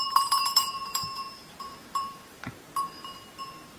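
A small metal bell clanking irregularly: a quick cluster of rings in the first second, then single rings every half second or so, each with the same clear pitch.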